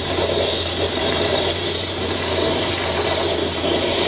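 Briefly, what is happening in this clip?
Exothermic cutting rod (oxygen lance) burning with a steady, loud hiss as it burns out a tractor's front axle pin.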